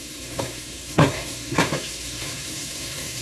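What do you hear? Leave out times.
Shrimp sautéing in a frying pan with a faint, steady sizzle.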